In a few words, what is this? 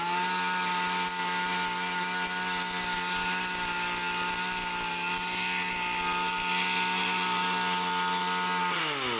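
brush cutter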